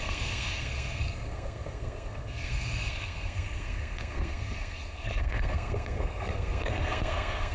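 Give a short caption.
Wind rushing over an action camera's microphone in paraglider flight: a steady low buffeting rumble that swells and eases, with a few sharp knocks.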